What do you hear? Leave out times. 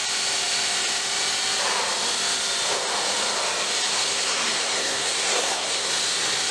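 Electric hand blender running steadily in a tub of liquid soft-serve ice-cream mix, blending in the flavour: a steady high whine over a rough churning.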